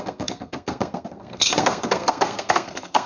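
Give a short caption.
Beyblade Burst spinning tops clashing and scraping in a plastic stadium: a fast, continuous rattle of hard plastic and metal clicks.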